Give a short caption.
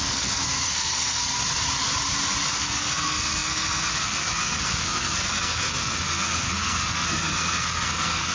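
Small tractor's engine running steadily while towing a working mini round baler through cut grass.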